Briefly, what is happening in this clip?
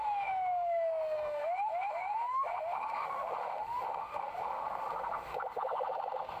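Police escort sirens of a passing motorcade. A slow wail rises and falls.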